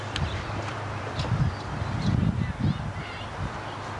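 Wind rumbling and buffeting on the camcorder microphone, with one sharp knock about a third of a second in.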